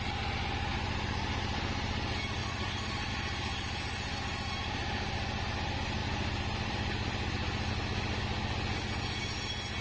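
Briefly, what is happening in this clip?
Sawmill sawing machine running steadily as wadang wood planks are fed through it. It makes a constant mechanical drone with a low hum and no pauses.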